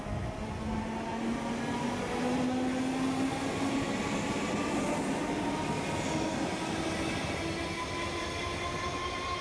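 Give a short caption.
Class 313 electric multiple unit accelerating away, its traction motors whining in several tones that climb steadily in pitch over track rumble. The sound grows louder.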